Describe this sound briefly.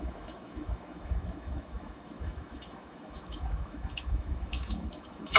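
People chewing and crunching phuchka (pani puri).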